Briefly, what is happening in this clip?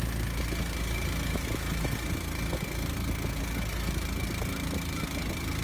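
Motorboat engine running steadily under way.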